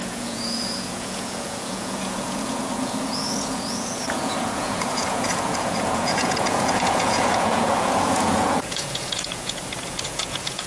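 Sharp little clicks and taps of hard plastic scale-model car parts, a dashboard and pedal assembly, being fitted into a plastic interior tub, loudest just after a hiss that grows louder and cuts off suddenly about eight and a half seconds in. A few short high chirps about a half and three and a half seconds in.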